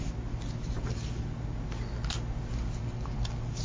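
Trading cards being handled and slid off a stack one at a time: soft rustling with a few light clicks, the sharpest a bit past two seconds in, over a low steady hum.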